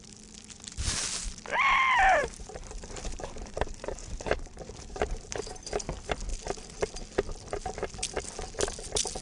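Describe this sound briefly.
Hand-made foley effects: scattered small clinks, jangles and rustles.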